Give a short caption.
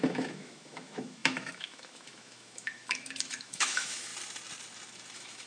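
Kitchen tongs knocking a few times against a saucepan of hot water.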